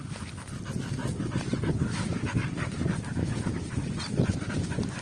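Dogs panting quickly, tired out from a walk on leads.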